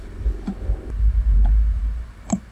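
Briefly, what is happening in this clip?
Computer mouse clicks.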